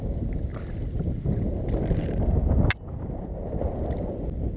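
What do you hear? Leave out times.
Wind buffeting an action-camera microphone in a steady low rumble, with a few sharp clicks.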